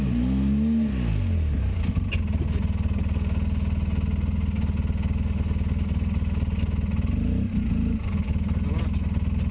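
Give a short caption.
Polaris RZR 800 side-by-side's twin-cylinder engine running under load on a rough trail, heard from inside the cab.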